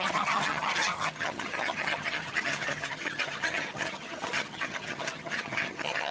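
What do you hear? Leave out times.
A large flock of mallard ducks and domestic geese calling all at once in a continuous clamour of quacks and honks, swelling into louder bursts several times.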